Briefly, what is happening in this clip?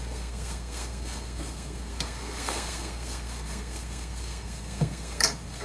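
A towel rubbing over a wet dog's coat.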